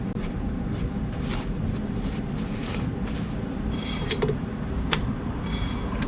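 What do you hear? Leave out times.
Small metal lathe running steadily.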